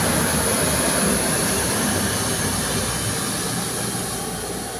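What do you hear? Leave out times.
Steady rushing hiss of heavy rain and floodwater, with a car ploughing through the flooded road.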